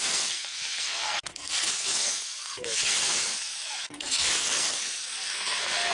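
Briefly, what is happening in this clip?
Model rocket motors firing one after another, about four launches.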